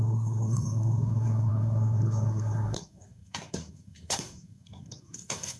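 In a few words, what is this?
footbag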